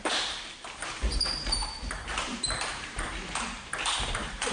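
Table tennis rally: the ball clicks sharply off the bats and the table in quick, irregular succession. A few short high squeaks come through in the middle.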